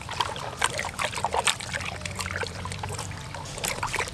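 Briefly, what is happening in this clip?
Cow intestines being washed by hand in a plastic basin of water.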